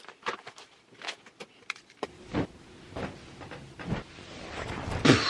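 Household handling noises while tidying a room: a run of separate clicks and knocks as things are picked up and set down, then a rising rustle with a louder knock near the end.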